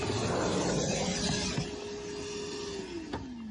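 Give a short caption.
Milwaukee vacuum running with a steady hum and rush of air as it sucks dust out of a car's cabin-filter housing, with clicks and knocks as the nozzle works against the plastic.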